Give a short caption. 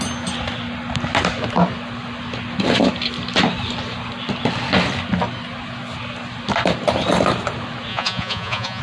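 Scattered plastic clicks and knocks from a hand mixer's two-pin plug, cord and a plastic extension socket being handled.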